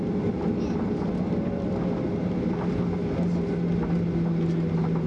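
Inside the cabin of a taxiing Boeing 737-800, its CFM56-7B engines run at low taxi power: a steady low drone with a higher hum over an even rush of cabin noise.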